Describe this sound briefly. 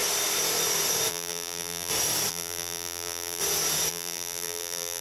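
Small electric radio-controlled model helicopters flying: a steady high-pitched electric motor whine over a lower, wavering rotor hum.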